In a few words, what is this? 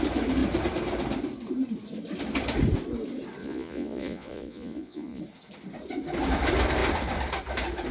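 pigeon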